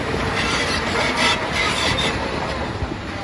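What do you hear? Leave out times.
Crawler bulldozer at work: the diesel engine runs under load while the steel tracks clank.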